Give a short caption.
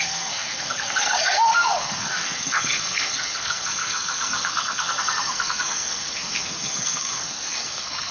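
Nature ambience.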